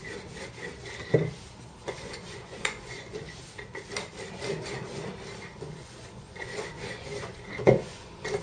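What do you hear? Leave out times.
Wooden rolling pin rolling dough flat on a floured wooden board: a steady rubbing, rolling sound with a few sharp knocks.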